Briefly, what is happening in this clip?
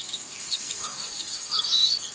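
Forest ambience: many small birds chirping in scattered bursts over a steady high-pitched insect drone, with a few short runs of evenly repeated lower notes.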